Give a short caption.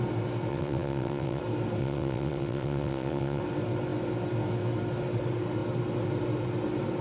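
Lathe motor running at a steady speed with a constant hum, as a wet sanding pad is held against the spinning resin pen blank.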